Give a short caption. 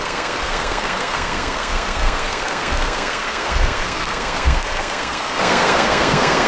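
Mountain creek running over rocks: a steady hiss of flowing water.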